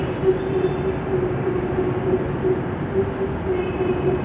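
Steady mechanical hum and hiss with one constant droning tone, unchanging throughout.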